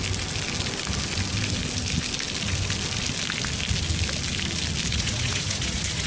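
Ground-level plaza fountain: thin water jets spraying up from floor grates and splashing back onto wet stone paving, a steady hiss full of small patters over a low, uneven rumble. It cuts off abruptly near the end.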